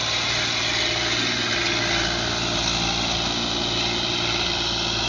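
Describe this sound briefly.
Fiat 480 tractor's three-cylinder diesel engine running steadily under load while pulling a nine-tine cultivator through dry, cloddy soil.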